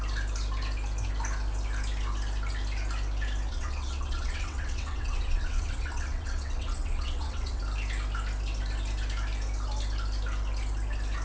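A steady low hum with faint scattered small ticks and clicks, and one slightly louder bump a little past halfway.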